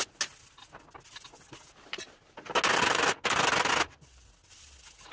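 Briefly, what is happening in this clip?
Compressed-air blow gun blasting the freshly heat-shrunk spots on the steel tailgate panel to quench them.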